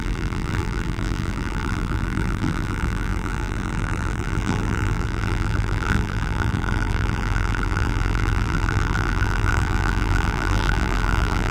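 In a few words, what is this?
tractor engine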